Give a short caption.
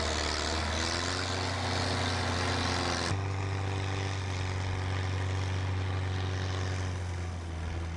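PistenBully snowcat's diesel engine running as the machine works the snow.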